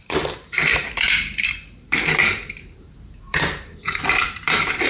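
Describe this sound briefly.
Tin button badges clicking and clinking against each other as they are picked up and shuffled among paper cards in a box: irregular clinks.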